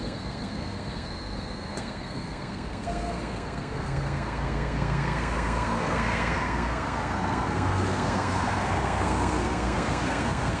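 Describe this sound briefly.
City street traffic around a Berlin tram stop.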